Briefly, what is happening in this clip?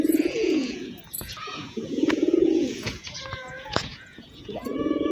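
Male domestic pigeon cooing in display, puffed up and strutting.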